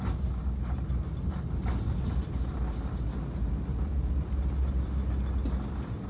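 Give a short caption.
Airliner cabin rumble during the landing rollout.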